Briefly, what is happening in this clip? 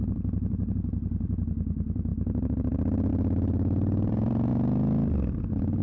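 Triumph Scrambler 1200 XC's parallel-twin engine running on the move.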